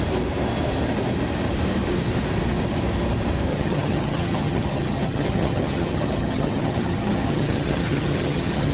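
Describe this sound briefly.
Mixed freight train rolling past close by at speed: a steady rumble of steel wheels on the rails as double-stack container well cars and covered hopper cars go by.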